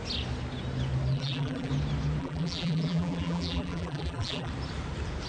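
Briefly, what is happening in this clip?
Small birds chirping.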